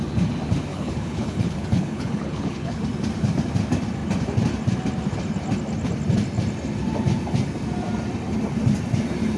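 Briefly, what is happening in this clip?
Passenger train passing close by at speed.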